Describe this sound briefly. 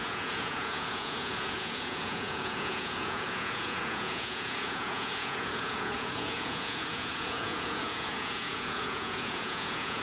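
Steady, loud jet engine noise from a Boeing C-17A Globemaster III during engine start, as the outboard engine on the near wing spools up.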